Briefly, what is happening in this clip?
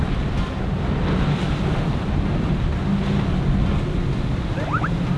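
Wind buffeting the microphone over the steady wash of surf, with the low rumble of boat engines running beneath it.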